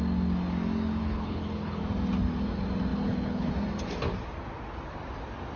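Vehicle engine running with a steady low hum. It stops abruptly with a knock about four seconds in, leaving an even rushing background noise.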